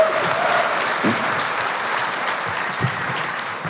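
Theatre audience applauding, easing off a little toward the end.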